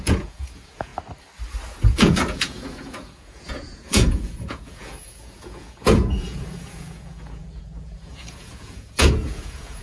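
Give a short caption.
Caravan cupboard doors and the grill and oven doors being opened and shut by hand.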